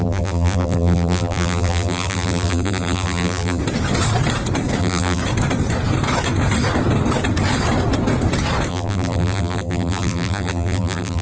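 Double-shaft shredder chewing up a small steel bicycle: the motor and cutter shafts run under load with a steady, heavy grind, broken by frequent cracks and snaps as the frame, wheel and handlebars are torn apart.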